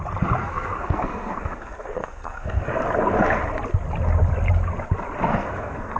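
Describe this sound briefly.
Muffled water sound heard from a camera held under the sea surface while swimming.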